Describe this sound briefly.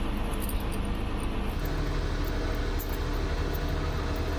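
Steady machine-like background hum and hiss with no speech.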